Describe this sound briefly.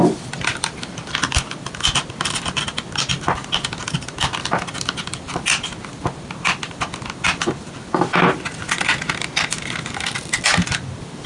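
Screwdriver working on the plastic shell of a Bloody T6 gaming mouse: scattered small clicks, taps and scrapes as screws are turned and the plastic trim pieces are prised off.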